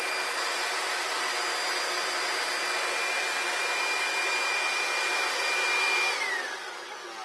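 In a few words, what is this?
leaf blower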